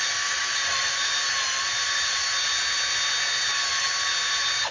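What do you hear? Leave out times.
Cordless drill running at steady speed as a step bit cuts a 1 1/8-inch hole through a flat PVC end cap.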